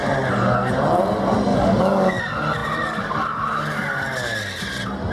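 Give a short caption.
Engine of a first-generation Mazda MX-5 Miata revving hard, its pitch rising and falling over and over while the car drifts in circles. The tyres skid and squeal on the wet pad.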